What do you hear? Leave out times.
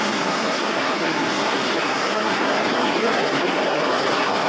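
Steady rushing outdoor background noise with no distinct events standing out.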